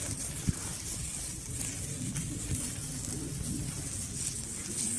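Lit hand-held sparkler fizzing: a steady high hiss with small crackles, over a low rumble.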